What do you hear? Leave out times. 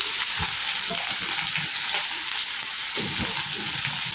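Chopped onions hitting hot tempering oil in an aluminium kadai, breaking into a loud sizzle at once. The frying hiss carries on while a steel spoon stirs and scrapes the onions around the pan.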